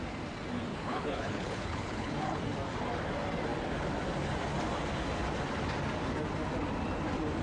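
Steady city street noise with traffic running and faint, indistinct voices.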